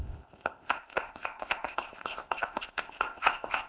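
Metal spoon stirring a flour-and-water batter in a small stainless steel bowl, knocking against the bowl's side in a quick run of light clicks, about five a second, starting about half a second in.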